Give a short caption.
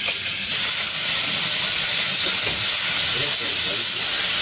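Taki fish frying with onion, garlic and green chillies in a metal wok, sizzling steadily, with the metal spatula scraping and clicking against the pan now and then as it is stirred.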